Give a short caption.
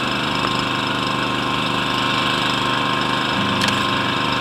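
Microwave oven running on full power with a steady hum, while a sooty burning toothpick inside it sheds balls of plasma.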